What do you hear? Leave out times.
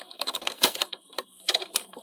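Rattling and clicking of a Chevy Silverado's plastic radiator grille and its retaining clips as hands work it loose.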